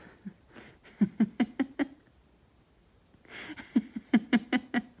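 A person laughing: soft breathy in-breaths, then a quick run of about six "ha" pulses about a second in, and a second, longer run of laughter about three and a half seconds in.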